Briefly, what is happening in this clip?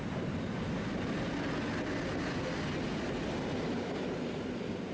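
EP07 electric locomotive and its passenger coaches rolling past on the station track with a steady rumble of wheels on rails.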